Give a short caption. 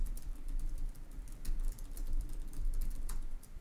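Typing on a computer keyboard: a steady run of irregular key clicks as a sentence is typed out.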